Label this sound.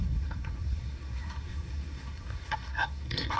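tool box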